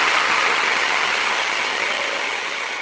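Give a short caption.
Large hall audience applauding, a dense steady clatter of many hands that gradually fades away.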